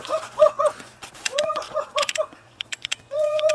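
A series of short animal calls, each rising and falling in pitch, about three or four a second, with a few sharp clicks between them and one longer held call near the end.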